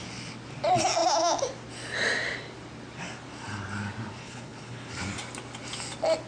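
A 17-week-old baby laughing in short bursts; the loudest is a long, wavering high-pitched laugh about half a second in, followed by smaller giggles and squeals.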